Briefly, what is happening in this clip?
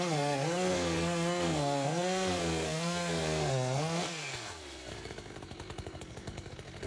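Gas chainsaw running at high revs in three long runs, its pitch dipping and rising again and again as it bogs under load cutting wood, and dropping back to a lower idle between the runs.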